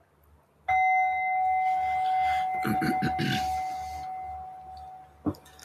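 A meditation bell struck once about half a second in, ringing with a clear tone that fades slowly over several seconds to mark the start of a meditation session. A brief knock near the end.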